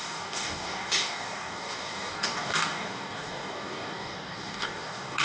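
Light clicks and taps of small hand tools handled on a desk, with a quick cluster of sharp clicks near the end as a tool is picked up.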